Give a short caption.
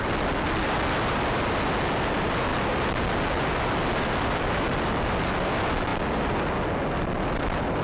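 Wind rush buffeting a camera mounted low on a riding Honda Magna VF750C motorcycle, with its V4 engine running under it at speed.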